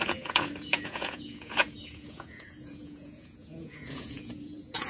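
Metal slotted spatula tapping and scraping against a kadai while chicken curry is stirred: a handful of sharp clinks in the first two seconds and another near the end. A faint steady low hum runs underneath.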